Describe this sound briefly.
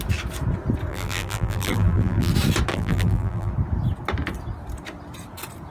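Plastic clicks, knocks and rubbing as grille inserts are handled and pressed into the back of a plastic car bumper cover.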